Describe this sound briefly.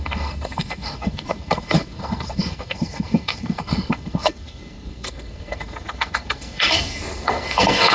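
Irregular small clicks and taps of objects being handled.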